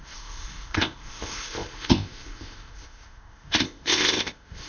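Cordless drill with a socket extension: two sharp clicks as the socket is pushed onto the drill, then about four seconds in a short, loud burst of the drill running on the van seat's mounting bolt. The drill is failing to undo the bolt.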